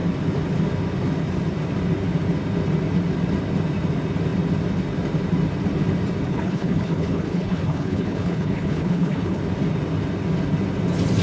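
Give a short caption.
A large pot of stock with rice just added, boiling on the stove: steady bubbling.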